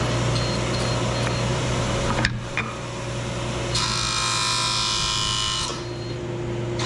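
Sliding table saw running with a steady motor hum, its blade plowing away tenon-cheek waste as a poplar board is pushed sideways against it. A harsher, higher cutting sound comes in about three and a half seconds in and lasts about two seconds.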